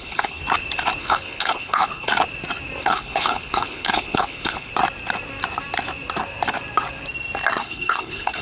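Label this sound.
mortar and pestle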